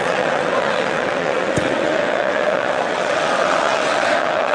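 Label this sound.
crowd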